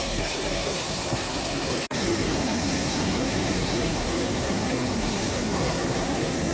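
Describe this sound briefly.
Centrifugal paunch (tripe) washing machine and its lift running with a loud, steady industrial machinery din.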